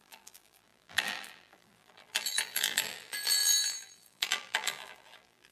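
Steel combination wrenches clinking and clanking against each other and the sway bar link as one 14 mm wrench is hooked onto the end of another to break the link nut free. Several bursts of metallic rattling, with the loudest, ringing clanks about two and a half to three and a half seconds in.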